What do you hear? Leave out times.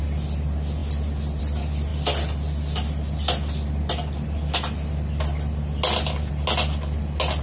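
Light, irregular clinks and taps, about fifteen of them, while dough is rolled by hand into a rope on a stone countertop.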